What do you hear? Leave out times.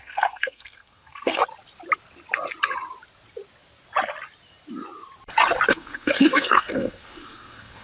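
Shallow muddy water splashing in several short bursts as hands grab at a fish and it thrashes at the surface.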